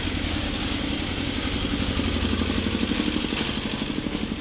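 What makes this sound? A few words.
vehicle engine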